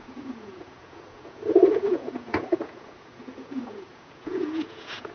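Racing pigeons cooing faintly: a few low, short coos, the strongest about two seconds in, with a sharp click just after it.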